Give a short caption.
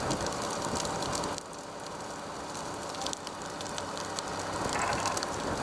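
Crackling and hissing of burning brush: a dense patter of small pops over a steady hiss.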